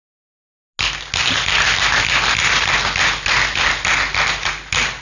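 A seated crowd of monks clapping. The applause starts abruptly about a second in and thins out, dying away near the end.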